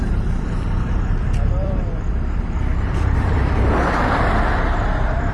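A road vehicle passes, its noise swelling to a peak about three and a half seconds in and then fading, over a steady low rumble.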